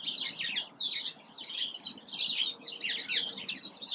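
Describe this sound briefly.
Small songbirds chirping and twittering in a dense, busy chorus of quick high notes.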